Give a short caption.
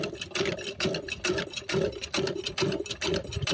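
Small single-cylinder diesel engine driving an irrigation water pump, being hand-cranked to start it, turning over in a fast, even rhythm.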